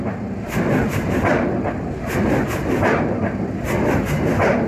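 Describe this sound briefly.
Exhaust of a 1917 600-horsepower Snow gas compressing engine beating from its stack in a slow, even rhythm of heavy chuffs, with the engine running steadily.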